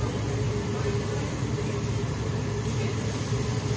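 Steady drone and hiss at a teppanyaki grill: steak cubes sizzling on the flat-top griddle over the constant hum of the grill's exhaust fan.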